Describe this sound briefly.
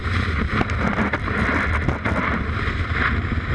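Snowboard-mounted action camera at speed: a steady loud rush of wind on the microphone over the rumble and hiss of the board's base running through snow, with snow spray churned up behind the board.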